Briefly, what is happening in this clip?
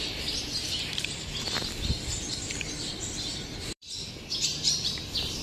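Many small birds chirping in a busy chorus, with low thuds of footsteps and a hand-held phone being jostled underneath.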